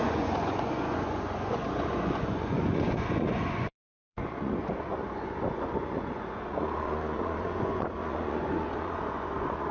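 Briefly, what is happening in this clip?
Motorcycle running along a road, heard from the rider's seat.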